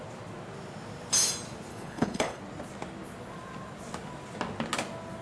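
Plastic clip-lock food container being opened and handled: a loud plastic clatter about a second in, then sharp clicks of the latches and lid, and metal tongs clinking against the box near the end.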